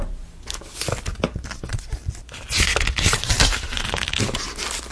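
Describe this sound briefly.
Clear plastic packaging crinkling and rustling as hands handle it, with tearing and scraping sounds in separate bursts.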